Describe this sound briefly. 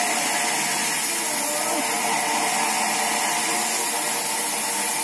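Large sawmill band saw running steadily, a constant even machine noise, while a log is being fed along its table.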